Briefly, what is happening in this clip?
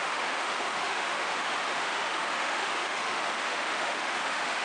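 Steady, unbroken rush of running water from a stream.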